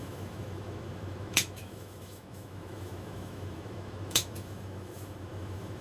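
Pruning snips cutting side branches from a cannabis plant's green stems: two sharp snips, the first about one and a half seconds in, the second nearly three seconds later.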